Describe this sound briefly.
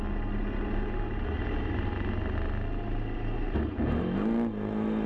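Kawasaki ATV engine running at speed, with wind rumble on the mounted microphone.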